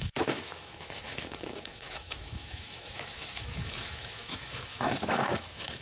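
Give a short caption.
Dry raspberry leaves rustling and crackling as the canes are brushed.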